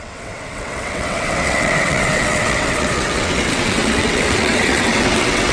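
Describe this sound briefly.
Electric-hauled intermodal freight train passing close.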